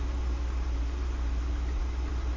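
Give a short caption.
The 1984 Chevrolet Champion motorhome's engine running steadily, heard from inside the cab, as the motorhome creeps forward at low speed.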